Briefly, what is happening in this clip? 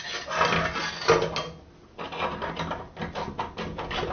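Small metal parts clinking and scraping on a workbench as a steel rod and an Allen key are slid through aluminium brackets and 3D-printed plastic blocks to pin a fixture together by hand.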